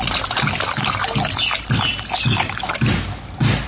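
Water splashing and sloshing in a steel bowl as a hand swishes and rubs plastic toy animals, with a soft splash roughly twice a second that eases off near the end.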